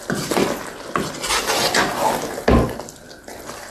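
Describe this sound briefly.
Wooden spoon stirring a thick curry of lamb trotters and sugar beans in a non-stick pan: quiet, irregular scraping and stirring.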